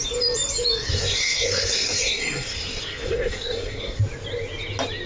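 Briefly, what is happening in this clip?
A recorded dawn chorus of several birds singing: chirps and repeated rapid high trills in bouts over a faint steady background.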